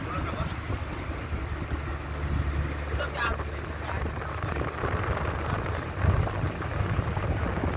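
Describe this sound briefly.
Car driving at road speed with the phone held out of the side window: a steady rush of wind and tyre and engine noise, with indistinct voices talking over it.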